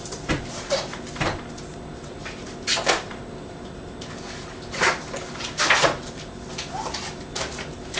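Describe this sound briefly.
Paper being handled.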